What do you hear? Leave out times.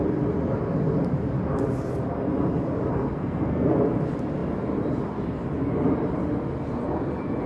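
Steady outdoor rumble of vehicle noise.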